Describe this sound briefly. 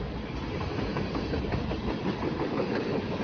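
Mixed freight cars of a CSX manifest train rolling past at close range: a steady rumble of steel wheels on the rails, with clicking as the wheels cross the rail joints.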